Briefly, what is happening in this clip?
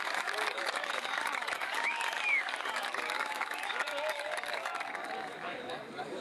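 Rugby spectators shouting and clapping.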